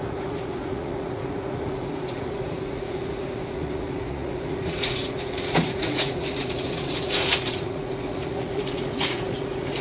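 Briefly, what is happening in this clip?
Cabin of a Marcopolo Attivi Integral electric bus.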